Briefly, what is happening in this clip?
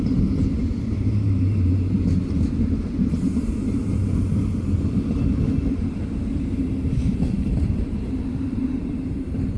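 Alstom Coradia LINT diesel multiple unit passing close by: a steady diesel engine hum.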